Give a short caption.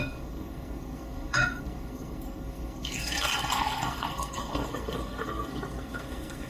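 Two sharp ringing clinks.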